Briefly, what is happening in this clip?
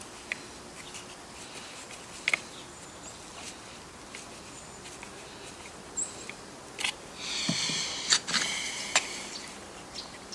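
Small clicks, taps and rattles of hand-work on a Stihl chainsaw's plastic housing and throttle linkage, with a screwdriver, as it is stripped down to refit the throttle cable.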